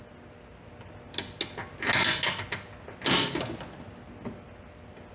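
Click-type torque wrench set to 20 pounds being pulled on a bolt: a run of ratcheting clicks, then a sharp click as the wrench reaches its set torque. The clicks start about a second in, and there are a few more knocks near the end.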